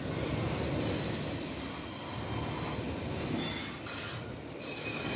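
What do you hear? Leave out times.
Double-stack intermodal container cars rolling over a steel girder railway bridge.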